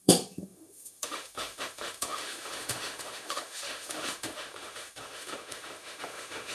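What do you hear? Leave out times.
Wire whisk beating thin pancake batter in a bowl: a fast, continuous run of clicks and scrapes as the wires knock against the bowl wall.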